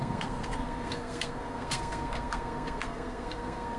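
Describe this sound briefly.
Typing on a computer keyboard: irregular keystrokes in short runs with brief pauses between, over a faint steady hum.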